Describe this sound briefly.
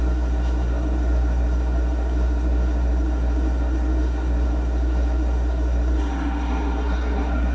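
Loud, steady electrical mains hum on the sound feed.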